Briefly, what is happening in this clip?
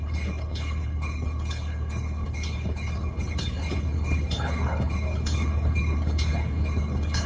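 A railroad crossing signal bell, on the wig wag signal, rings with evenly repeated strokes over the steady low rumble of a miniature passenger train running on its rails.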